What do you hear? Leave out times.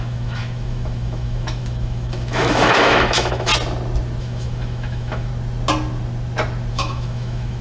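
Outboard power trim motor whining as it lowers the engine.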